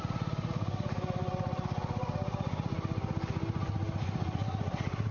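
Vehicle engine running steadily at low speed with a rapid, even putter, moving at the joggers' pace.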